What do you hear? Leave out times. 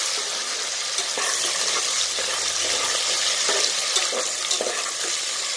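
Sliced onions sizzling as they fry in hot oil and ghee in an aluminium pressure cooker, stirred with a metal ladle that scrapes and knocks against the pot now and then.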